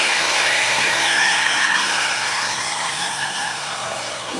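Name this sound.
circular saw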